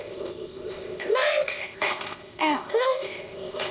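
Two short high-pitched vocal calls, each rising then falling in pitch, about a second apart, with a couple of light clicks.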